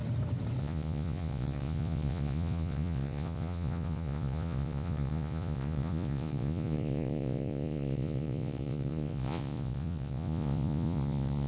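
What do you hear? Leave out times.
A column of cruiser and touring motorcycles and trikes rumbling past at low speed, their engines making a steady low drone.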